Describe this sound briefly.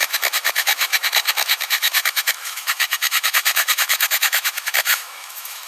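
Elderberry branch being scraped by hand for a tool handle.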